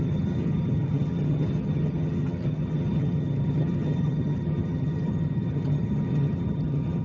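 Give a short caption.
Steady cabin drone of an ATR 72 turboprop airliner's engines and propellers on approach to land, a deep hum with a thin steady whine above it, heard from inside the cabin.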